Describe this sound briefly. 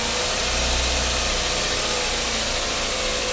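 A 1997 Toyota Starlet's four-cylinder petrol engine is turned over by its starter motor, catches, and runs steadily at idle.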